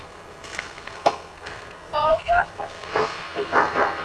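Two blows of a long-handled hand tool striking the ground, about half a second apart, followed by a short, high, wavering cry.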